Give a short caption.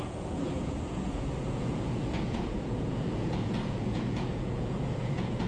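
Kobe Electric Railway commuter train running into the station alongside the platform.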